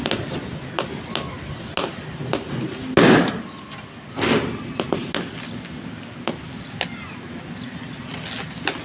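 Firecrackers going off in an irregular series of about a dozen sharp bangs, the loudest a heavier blast about two and a half seconds in that trails off in a rumble.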